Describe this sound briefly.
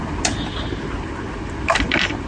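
A few light, sharp clicks over faint room hiss.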